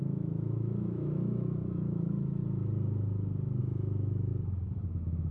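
Yamaha Aerox 155 scooter's single-cylinder engine running at low speed under the rider. About four and a half seconds in, the engine note shifts and its level dips briefly.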